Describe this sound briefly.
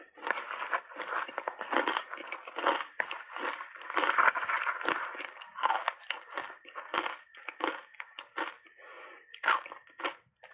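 Crushed ice coated in matcha powder being chewed in big mouthfuls: dense, continuous crunching, with brief pauses between bites.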